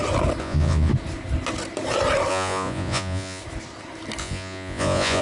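Metal ladle scraping and knocking against the inside of a metal soup pot while stirring the soup. There are a few low thumps about half a second in and a sharp scrape a little past the middle.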